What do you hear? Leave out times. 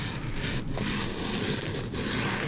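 Rotary cutter rolling through crisp taffeta along a paper pattern: a crunchy scraping cut in a series of short strokes, with sharp clicks scattered through it.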